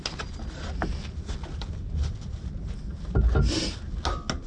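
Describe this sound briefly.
Hands fitting a serpentine belt over engine pulleys: scattered light clicks, rubbing and fabric rustle, with a few sharper knocks through it.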